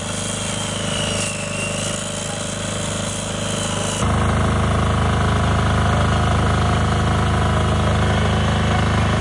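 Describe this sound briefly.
An angle grinder cutting into a metal water main, its high whine wavering and dipping as the disc bites, over the steady hum of a petrol generator.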